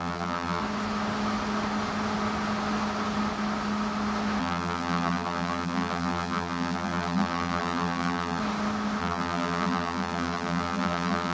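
Machinery running with a steady, unchanging drone: a strong constant hum over a wide noise, with a fainter higher tone on top.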